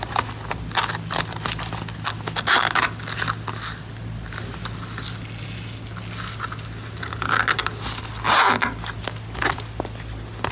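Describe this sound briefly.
Small zippered plastic cases handled over a glass dish: scattered crinkly scrapes and clicks.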